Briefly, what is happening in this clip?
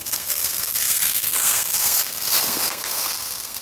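Crinkling and rustling of foil trading-card pack wrappers being handled.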